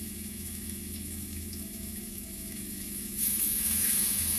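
Cornstarch-dredged pork fillet pieces frying in oil in a pan: a steady sizzle that gets louder about three and a half seconds in, as another piece goes into the hot oil.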